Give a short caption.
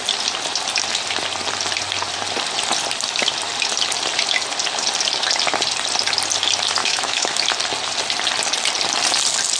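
Potato-starch-coated chicken wings deep-frying in hot oil, left unturned in their first minute: a steady, dense sizzle of bubbling oil full of fine crackles.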